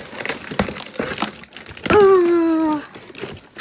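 A cardboard shipping box being pulled open along its slit tape seam: crackling, crinkling and tearing of packing tape, cardboard and plastic wrap, with scattered clicks. About two seconds in comes a short vocal exclamation, falling in pitch, which is the loudest sound.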